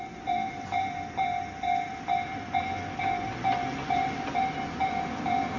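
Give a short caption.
Japanese level-crossing alarm ringing its repeating warning bell while a Tobu 10000 series electric train runs past, its running sound carrying a whine that falls in pitch.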